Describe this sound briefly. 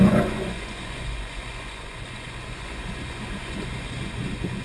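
Can-Am Renegade ATV engine revving in bursts while the quad pushes through deep mud and water.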